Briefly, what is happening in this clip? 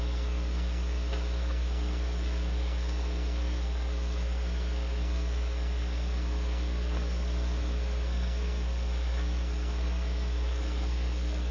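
Steady electrical mains hum on the nest-box camera's audio, with a few faint clicks and scratches scattered through it.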